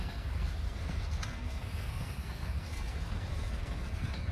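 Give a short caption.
Freight cars, open-top gondolas and a covered hopper, rolling slowly past: a steady rumble of steel wheels on the rails.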